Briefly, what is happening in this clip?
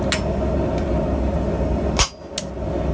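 Hand hammer striking a handled chisel held in tongs, cutting a diagonal line into a flat steel bar on an anvil: about ten sharp metallic blows at uneven intervals, two of them much louder. A steady low hum runs underneath.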